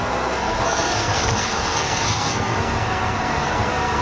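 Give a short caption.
Dacia Duster 4x4 driving slowly along a wet, rutted dirt lane: steady engine sound whose pitch shifts slightly up and down, with tyre noise and several brief splashes as it goes through puddles.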